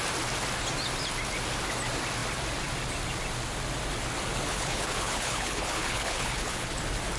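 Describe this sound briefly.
Steady rushing of a fast river through a rock canyon, swelling gently now and then, with a few faint short high chirps over it.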